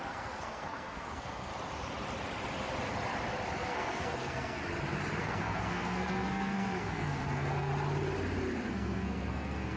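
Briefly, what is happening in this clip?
Interstate 90 expressway traffic passing below, a steady wash of tyre and engine noise.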